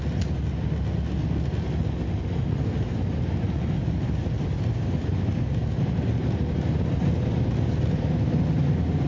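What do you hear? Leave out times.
Cabin noise inside a Boeing 747-8 airliner moving on the ground.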